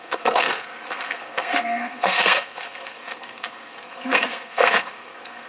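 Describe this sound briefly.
A string of separate metallic clicks and clinks.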